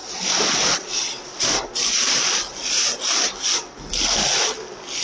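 Plastic-bagged garments rustling as they are pressed down into a cardboard shipping box, in a run of short bursts with a sharper knock about one and a half seconds in.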